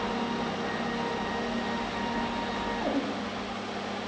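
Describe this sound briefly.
Water jet cutting machine running with a steady mechanical noise, its cutting head lowering toward the titanium plate.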